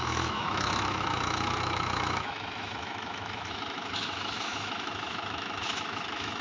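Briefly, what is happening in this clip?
Swaraj 843 XM tractor's three-cylinder diesel engine running with a knocking idle.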